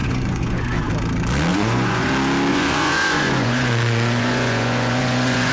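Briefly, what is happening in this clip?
Portable fire pump's engine running at low revs.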